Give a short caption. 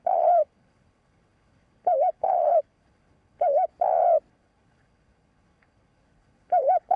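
Spotted dove cooing.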